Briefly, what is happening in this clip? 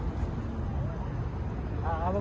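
Steady low outdoor rumble of road traffic.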